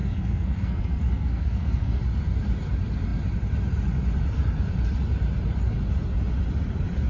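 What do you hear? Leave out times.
Freight train of covered hopper cars rolling past close by: a steady low rumble of steel wheels on the rails.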